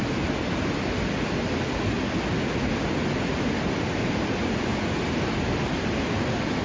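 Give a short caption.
Swat River in flood: a steady, unbroken rush of fast muddy floodwater, heaviest in its deep low rumble.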